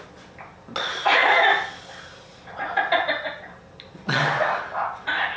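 A man coughing in a series of bursts, the loudest about half a second in and three shorter ones after it.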